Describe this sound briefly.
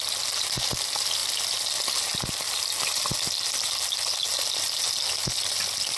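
Spice-coated parrot fish pieces deep-frying in hot oil in a shallow iron pan: a steady, high sizzling hiss.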